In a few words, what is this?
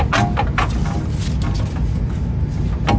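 wheel hub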